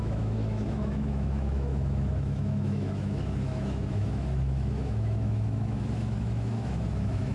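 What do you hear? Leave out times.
Small tour boat's motor running steadily on water, a low droning hum that grows a little stronger mid-way.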